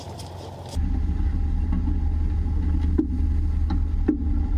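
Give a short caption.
A fishing boat's engine running with a steady low drone.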